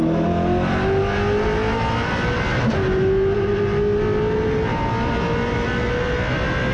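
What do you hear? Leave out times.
Holden Torana touring car's V8 heard from inside the cabin, pulling hard.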